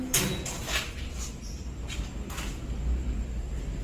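Sliding metal bolt latch on a welded-mesh kennel gate being worked by hand: a sharp metallic clack about a third of a second in, a softer click about a second in, then a few faint knocks.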